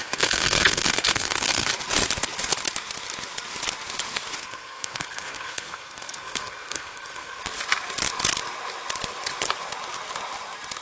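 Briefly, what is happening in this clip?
Small clicks and handling noises of hand assembly on a carbon-fibre drone frame: screws, a hex driver and plastic motor guards being worked as the motors are fitted.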